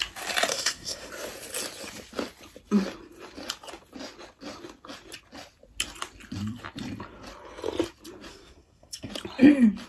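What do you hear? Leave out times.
Eating sounds: crunching bites into a raw red bell pepper, chewing, and slurping of sour sinki (fermented radish) soup from a bowl, in irregular bursts. There are a few brief murmurs.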